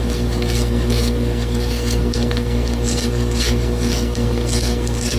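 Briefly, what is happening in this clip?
Scissors snipping through dreadlocks.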